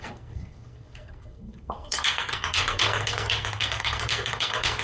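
A handheld torch flame starts about two seconds in and runs with a dense, rapid crackle and a low steady hum beneath it.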